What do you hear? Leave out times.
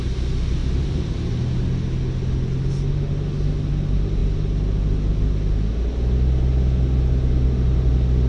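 Car engine and tyre noise heard from inside the cabin while driving.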